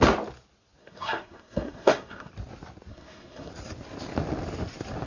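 Handling noise of a long hard-shell saber case and its cardboard shipping box: knocks and cardboard scraping as the box is lifted and moved, with the loudest knock about five seconds in.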